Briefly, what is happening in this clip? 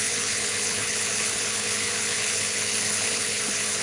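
A pulse motor's 3D-printed aluminum rotor spinning fast on its bearings, driven by a dual JL94 pulse circuit at 7 volts: a steady whir with an even hum under it and a few faint ticks.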